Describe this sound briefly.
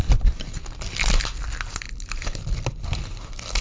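Paper and cardboard IKEA furniture packaging being crushed.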